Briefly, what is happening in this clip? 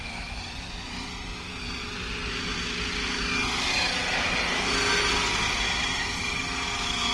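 Radio-controlled scale MD 520 helicopter in flight: rotor-blade whoosh with a steady turbine-style whine from its onboard Aerosound sound module, the sound sweeping up and down as it flies past.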